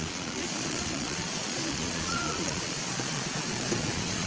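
Steady outdoor background noise, a low rushing like wind on the microphone, with faint distant human voices mixed in.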